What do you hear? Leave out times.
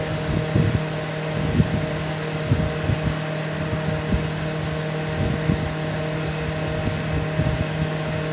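Palak qeema simmering in a pot, with irregular low plops from its bubbles, over a steady hum.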